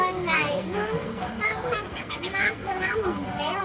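A small child's voice babbling and calling out in short, wavering sounds without clear words.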